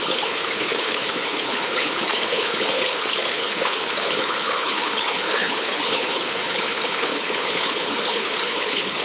Water stream in Parque da Lavandeira recorded with a Sony M10.
Porto, Portugal, 6 May 2021